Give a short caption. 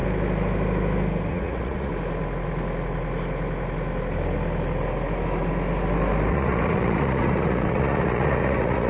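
1996 John Deere 5500 tractor's three-cylinder diesel engine idling steadily.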